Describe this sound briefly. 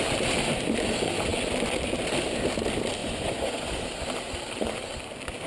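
Mountain bike tyres rolling over a loose dirt and gravel trail, a gritty crunch with scattered small clicks of stones, growing steadily quieter.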